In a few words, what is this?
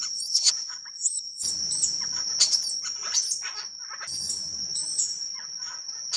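monkey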